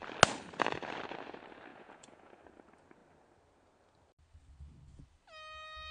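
Shotgun shots at a flying pheasant: two loud reports less than a second apart, then a few fainter shots and a long rolling echo. Near the end an air horn starts a long steady note, the signal to swap shooting rotations after a 15-bird interval.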